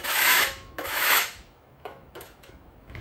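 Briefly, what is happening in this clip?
A long-handled flat scraper rasping across a concrete floor in quick repeated strokes.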